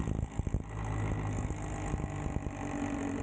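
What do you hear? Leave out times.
Milwaukee cordless impact tool running steadily under load, driving a nut on a display bolt.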